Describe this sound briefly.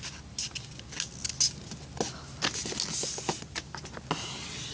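A sheet of paper being handled and folded into a paper airplane: irregular crinkling and rustling with sharp creasing strokes.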